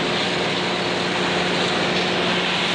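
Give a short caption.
Claas Dominator 108 combine harvester with a six-row maize header running steadily while harvesting maize: a constant, loud engine and machinery drone with a steady hum.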